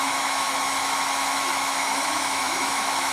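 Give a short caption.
Small electric blower running steadily, a motor hum with a rush of air, blowing on a wooden whirligig to spin its propeller.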